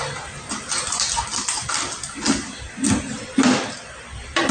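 Knife cutting and scraping through a chicken carcass during deboning, with irregular clicks and knocks of the knife and meat against a stainless steel tray. The knocks come about once or twice a second, the loudest near the end.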